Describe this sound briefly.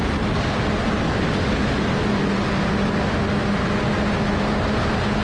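Sport compact race car's engine running flat out on track, its pitch held nearly steady with only slight dips, over a constant rush of wind and road noise.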